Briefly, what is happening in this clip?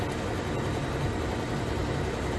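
Gantry-type CNC heating-wire sewing machine running, its head stitching a wire onto a panel: a steady mechanical running noise.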